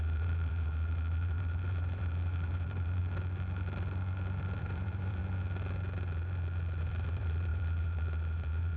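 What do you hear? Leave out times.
Bullit Hunt 125 cc motorcycle's single-cylinder engine running steadily at cruising speed, picked up close by a camera mounted on the front of the bike.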